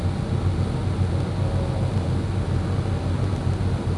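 Steady low drone of the Mutsu Bay car ferry's diesel engines running under way, heard from the open upper deck, with an even rush of wind and wake noise over it.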